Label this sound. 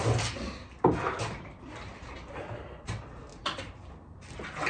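footsteps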